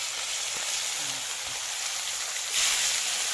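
Pieces of spice-coated fish dropped into hot oil in an aluminium kadai, frying with a loud, steady sizzle that starts suddenly as the first piece goes in and grows a little louder about two and a half seconds in.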